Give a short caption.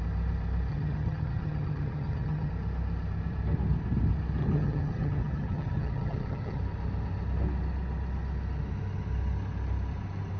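Komatsu PC128UU-2 rubber-track excavator's diesel engine running steadily.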